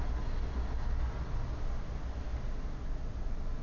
Narkūnai, Lithuania, in abandoned basement
some abandoned basement in the meadow. probably, many years ago there was homestead.
17 February 2020, 13:00